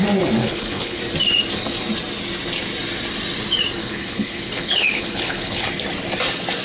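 Tap water running and splashing into a stainless steel kitchen sink as a capuchin monkey is washed by hand under the stream. A few short high squeaks come through at about 1.5 and 4.5 seconds in.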